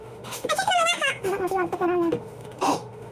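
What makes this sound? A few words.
vocalization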